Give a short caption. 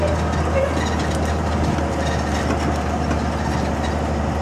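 A 2002 Dodge Ram's 24-valve Cummins 5.9-litre turbo-diesel straight-six runs at a steady drone, working under load as it tows a trailer carrying a dozer of about 22,000 lb.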